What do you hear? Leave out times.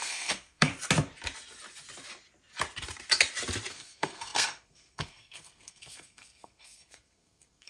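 Packaging being handled: cardboard sliding and rubbing as the box is opened.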